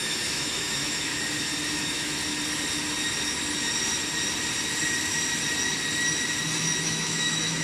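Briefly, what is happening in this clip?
Chanzen slitting rewinding machine running steadily.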